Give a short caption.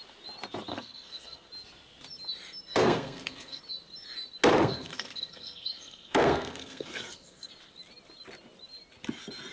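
Knife chopping raw lamb on a wooden cutting board: irregular sharp knocks, with three heavy chops.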